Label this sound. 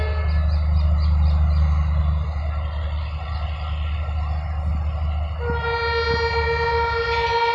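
train horn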